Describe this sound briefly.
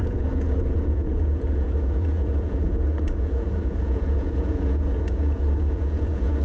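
Steady low wind rumble on the microphone of a bicycle rolling downhill, with a faint steady hum above it.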